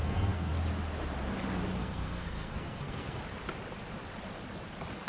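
Tinny's outboard motor running at low speed and fading away, with water and wind noise on the microphone; a few sharp clicks near the end.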